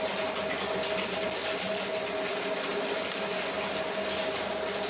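Industrial shredder grinding up smartphones, USB sticks, backup tapes and discs: a dense, steady crunching over a constant hum, which cuts off abruptly near the end.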